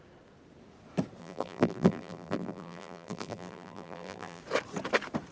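Irregular knocks and clicks of people handling a car's door and body, the loudest a little over one and a half seconds in.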